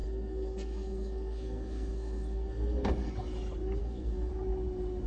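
Wheel loader running under work, heard from inside the cab: a low engine rumble with a steady whine on top, and a single sharp knock about two and a half seconds in.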